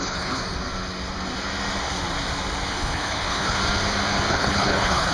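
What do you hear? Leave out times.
Drift cars' engines, among them the Toyota AE86's supercharged 4A-GZE four-cylinder, revving up and down as they slide around the course.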